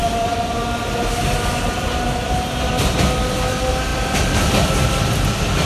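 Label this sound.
electric train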